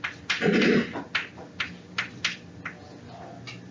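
Chalk on a chalkboard as figures are written: a string of short, sharp, irregular taps and clicks. A brief low sound about half a second in is the loudest thing.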